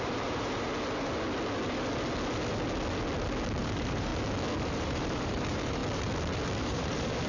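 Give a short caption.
Long March 2D rocket lifting off and climbing.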